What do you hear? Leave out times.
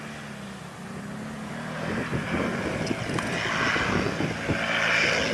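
ATV engine running steadily in deep mud and water.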